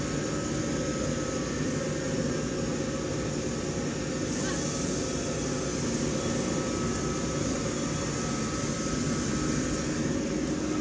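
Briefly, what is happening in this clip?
Hot-air popcorn production line running: a loud, steady rushing machine noise with several steady hums in it.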